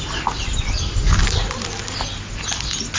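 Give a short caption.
Small birds chirping, with scattered light clicks and a low steady rumble underneath.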